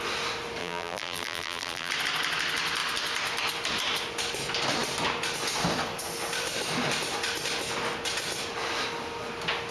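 Work at a canvas stretching machine: a rapid run of sharp clicks, about nine a second, lasting about three seconds, then scattered single knocks, over a steady machine hum.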